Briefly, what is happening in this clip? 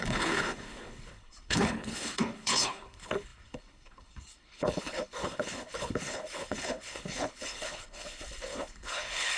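Thin wooden rolling pin working flatbread dough on a round wooden board: repeated rubbing strokes broken by many sharp wooden knocks and clacks.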